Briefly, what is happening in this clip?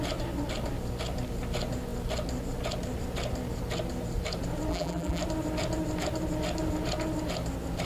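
Domestic electric sewing machine stitching slowly through a paper practice sheet.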